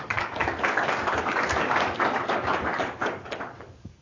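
Audience applauding, starting at once and dying away over the last second.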